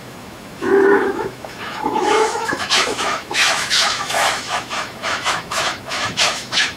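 A cat's short meow about half a second in, followed by a run of quick, rough rustling scrapes, a few a second, as a kitten is handled on a cardboard scratcher.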